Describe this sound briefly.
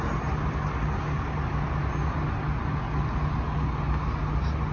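A car engine idling steadily as a low, even hum.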